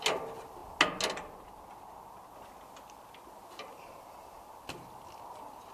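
Hand tools knocking and clicking against metal parts: three sharp knocks within the first second and a half, then a few lighter ticks.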